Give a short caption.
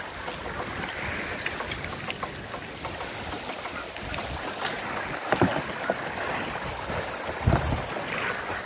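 Steady hiss of wind and water lapping against a rocky lake shore, broken by a few dull knocks.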